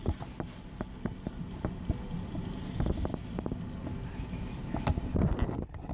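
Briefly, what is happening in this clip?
Irregular soft thumps, clicks and rustles over a low rumble: kittens scuffling and scratching on a fabric cushion right beside a handheld camera, with handling noise on the microphone.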